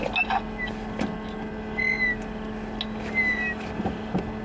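Steady low hum inside a car, with scattered clicks and a few short, high-pitched chirps.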